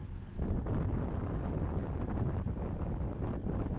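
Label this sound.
vehicle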